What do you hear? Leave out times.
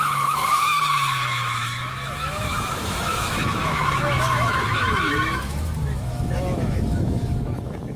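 Ford Thunderbird coupe doing donuts: its tyres squeal continuously while the engine is held at high revs that rise and fall again and again.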